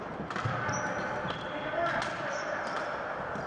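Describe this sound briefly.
Floor hockey play on a gym floor: irregular sharp clacks and knocks of sticks and ball hitting the floor, boards and goal, with players' indistinct shouts, all echoing in a large hall.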